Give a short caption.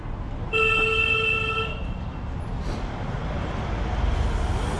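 Vehicle horns honking in street traffic.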